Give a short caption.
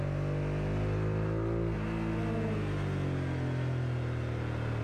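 1999 Suzuki SV650S's 645 cc V-twin engine, heard from on the bike. The revs climb and drop again and again as the throttle is opened and closed.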